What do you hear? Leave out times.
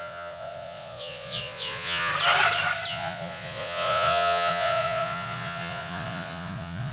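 A 5-inch FPV quadcopter's motors and propellers whining.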